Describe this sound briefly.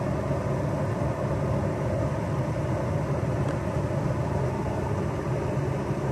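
Steady rush of water from a small creek waterfall spilling over rocks.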